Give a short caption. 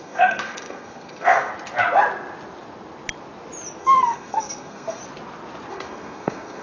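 German Shepherd mother and puppies playing.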